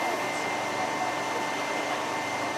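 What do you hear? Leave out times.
Steady hum of running engines with several constant tones.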